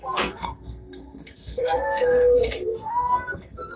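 A light clink as a lidded enamelled steel pot is set back on a metal shelf. About two seconds in, a drawn-out whining call sounds faintly in the background, followed by a shorter, higher one.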